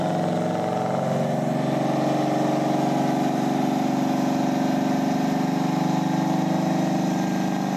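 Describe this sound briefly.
A 2009 GMC Sierra's 5.3-litre V8, breathing through long-tube headers and a 4-inch Gibson Metal Mulisha exhaust, running under load on a chassis dyno. It holds steady at part throttle for most of the time.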